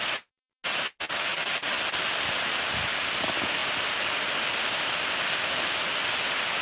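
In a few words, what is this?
hiss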